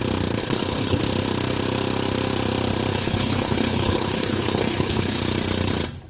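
Pneumatic air hammer hammering rapidly and continuously on a seized PTO clutch, driving it down off the engine's crankshaft. It stops about five and a half seconds in.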